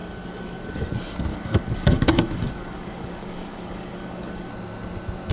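A few light knocks and clicks from hand assembly: a screw being set into a hole in a wooden panel and a cordless drill being picked up and brought to it, with the loudest knocks about one and a half seconds in. A faint steady hum runs underneath.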